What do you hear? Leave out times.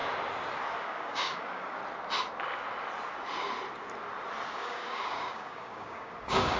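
Ice hockey being played on a rink: steady scraping of skate blades on the ice.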